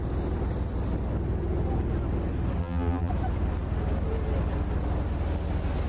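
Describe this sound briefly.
Steady low rumble of a river tour boat's engine under way, with wind on the microphone.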